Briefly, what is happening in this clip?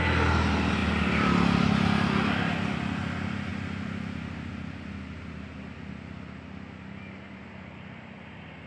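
Road vehicles passing one after another.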